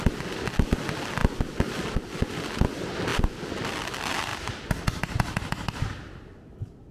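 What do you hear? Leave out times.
A fireworks finale.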